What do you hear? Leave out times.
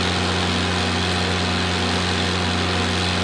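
Six-cylinder stationary diesel engine running steadily at constant speed under load, driving a 3300 gpm center pivot irrigation pump.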